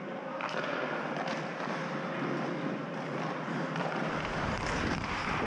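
Ice hockey skates scraping and carving on the ice, with a few sharp clacks of sticks and puck.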